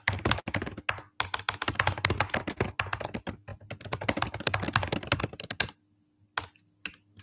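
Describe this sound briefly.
Typing on a computer keyboard: a few scattered keystrokes.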